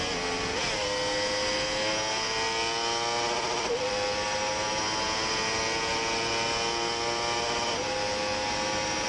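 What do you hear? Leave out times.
Yamaha R1's crossplane inline-four running in fifth gear at high speed.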